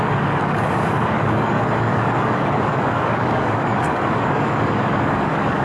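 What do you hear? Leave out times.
Traffic at night: a steady, distant traffic hum.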